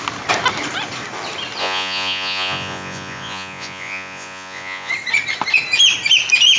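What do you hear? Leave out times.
Capuchin monkeys chirping.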